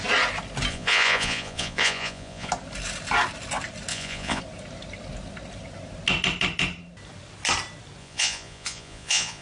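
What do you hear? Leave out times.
A wooden spoon stirs and scrapes sauce in a ceramic-coated pan, with a few clinks. Next comes a quick run of sharp clicks, the loudest sounds here.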